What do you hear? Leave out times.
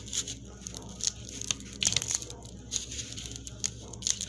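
Fingers handling a small die-cast toy ambulance: a quick run of clicks and scrapes as its tiny door and body are worked.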